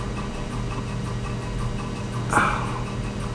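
Steady low background hum with constant noise, and one faint short hiss a little past the middle.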